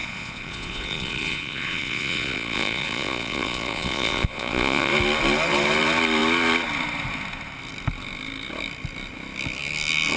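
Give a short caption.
Motocross bike's engine revving hard, its pitch climbing again and again as the rider accelerates along the dirt track, heard from a helmet camera with wind rushing over the microphone.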